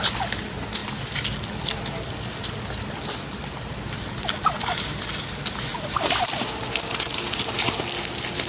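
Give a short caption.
A flock of wild turkeys feeding on seed: quiet, scattered taps of beaks pecking at the ground and leaf litter, with a few soft, short turkey calls between them.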